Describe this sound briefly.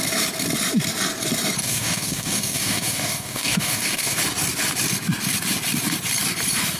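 A small metal blade scraping and digging into dry dirt, with hands brushing and patting the loosened soil.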